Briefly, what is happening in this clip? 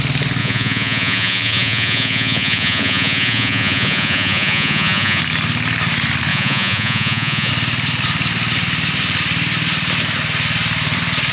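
Small riding mower's 12 hp Briggs & Stratton engine running steadily as the mower is driven over rough dirt, growing louder and easing off as it moves nearer and farther.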